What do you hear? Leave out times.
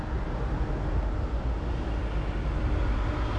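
Wind rushing over the microphone of a moving bike camera, a steady low rumble, mixed with city road traffic.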